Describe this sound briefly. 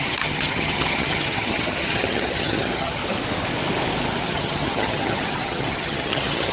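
Steady rush of a river in flood, swollen brown water running fast and high.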